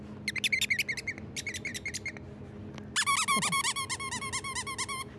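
Squeaker in a plush dog toy being squeezed rapidly over and over, about seven squeaks a second. A fainter run of squeaks comes first, then a louder run about halfway through.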